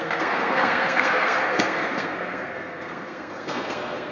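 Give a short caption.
Tennis balls struck by rackets and bouncing on the court: several sharp knocks at irregular intervals, echoing in a large indoor tennis hall.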